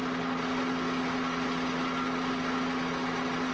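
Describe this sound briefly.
Fire engine's engine running steadily at the scene, a constant drone with a strong hum.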